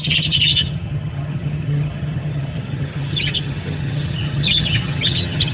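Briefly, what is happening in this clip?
Budgerigars chirping in short, sharp clusters here and there, over a steady low rumble.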